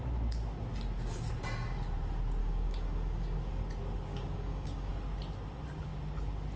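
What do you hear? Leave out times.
Close-up eating sounds of whole prawns in spicy sauce: sucking and chewing at the shells, with many scattered sharp clicks and crackles, over a steady low rumble.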